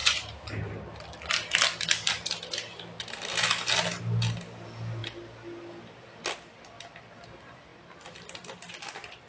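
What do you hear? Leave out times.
Small plastic seasoning sachets crinkling, being torn open and shaken out, with a run of light clicks and taps.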